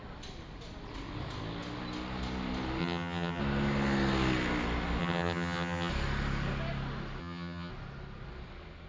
中山路614巷, Shengang Dist., Taichung City - In the alley
In the alley, in the market, Binaural recordings, Sony PCM D100+ Soundman OKM II